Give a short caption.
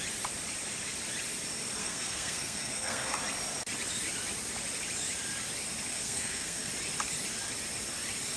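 Outdoor evening ambience dominated by a steady, high-pitched insect trill.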